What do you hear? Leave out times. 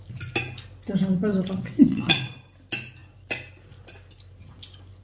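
Forks and cutlery clinking against dinner plates at a meal.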